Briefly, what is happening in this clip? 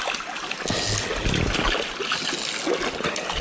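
Shallow stream trickling over stones, with intermittent small splashes from a hooked trout being brought in on a fly line, and light clicks of line handling.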